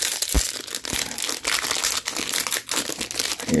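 Plastic wrapper of a Topps baseball card pack crinkling steadily as it is handled and torn open.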